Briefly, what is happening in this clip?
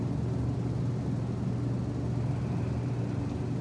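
Steady low hum with an even hiss of air: electric fans running.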